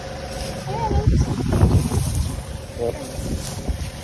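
Wind buffeting the phone's microphone, a low rumble, with plants rustling as a hand and feet brush through grass and leafy growth.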